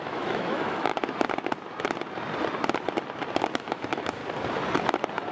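Fireworks display: a dense, continuous crackle of many rapid pops and bangs with no let-up.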